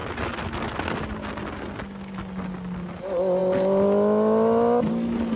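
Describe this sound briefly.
Honda CBR600 sportbike's inline-four engine under way, with wind rushing over the microphone.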